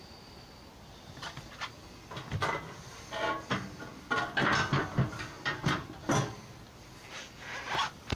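A string of light knocks and clatters from hands and objects being moved about in a small kitchen, busiest in the middle, with a sharp click near the end.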